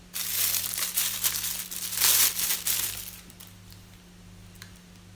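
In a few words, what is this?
rustling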